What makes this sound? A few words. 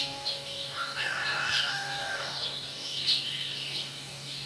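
rooster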